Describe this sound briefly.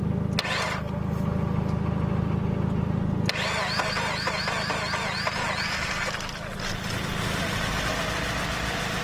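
Mazda Miata four-cylinder engine being started after its intake manifold and cleaned fuel injectors were refitted.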